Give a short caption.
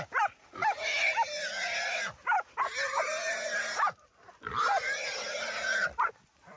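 Feral hog squealing over and over while caught and held by a Dogo Argentino catch dog.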